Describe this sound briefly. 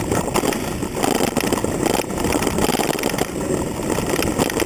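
Mountain bike clattering and rattling over a rough dirt trail, picked up through a handlebar camera mount that carries the frame's vibration: a dense rumble broken by frequent sharp knocks.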